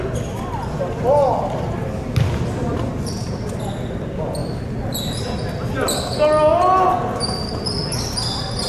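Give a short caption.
Echoing gymnasium sounds at a volleyball match: sneakers squeak on the hardwood floor.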